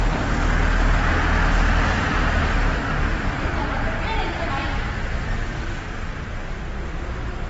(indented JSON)
{
  "title": "near Piazza Cornelia Romana, Triest, Italien - 4pm churchbells, ambience",
  "date": "2013-09-07 16:00:00",
  "description": "4pm churchbells of Chiesa Beata Vergine del Soccorso, heard on the steps of a narrow street.\n(SD702, DPA4060)",
  "latitude": "45.65",
  "longitude": "13.77",
  "altitude": "24",
  "timezone": "Europe/Rome"
}